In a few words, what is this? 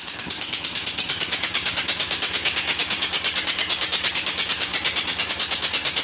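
tubewell pump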